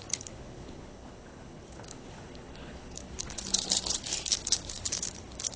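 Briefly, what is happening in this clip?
Hair cracking (sacar los soles): locks of hair twisted and pulled at the scalp, giving scattered sharp crackles and pops.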